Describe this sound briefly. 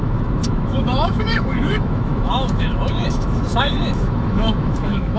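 Steady road and engine rumble inside a moving car's cabin.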